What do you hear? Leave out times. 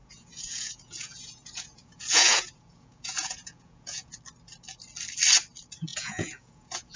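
Tissue paper being torn by hand into pieces: a dozen or so short rips and rustles at irregular intervals.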